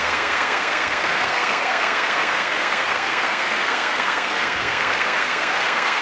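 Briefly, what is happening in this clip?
Audience applauding, a steady dense clapping that holds an even level, with the band's last held notes dying away in the first instant.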